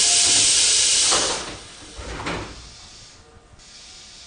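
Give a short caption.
Compressed air from a Tobu 800-series electric train's air system.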